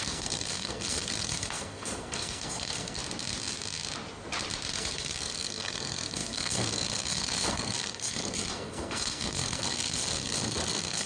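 Electric arc welding on a small bracket: a loud, continuous crackling sizzle from the arc, broken by a few short pauses where the arc stops and restarts, about four and a half seconds in and again near the end.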